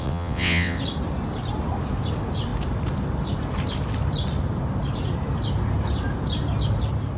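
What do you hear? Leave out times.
Birds chirping over and over in short high calls.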